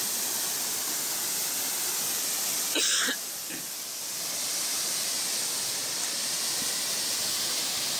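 Steady rush of water spilling over a low irrigation weir, with a single short loud cough about two and a half seconds in.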